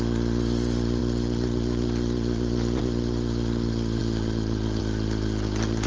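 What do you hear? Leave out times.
Kawasaki ZRX1100's inline-four engine running at steady revs with slight rises and falls, under load as the motorcycle climbs a very steep grade slowly. A few short knocks sound now and then.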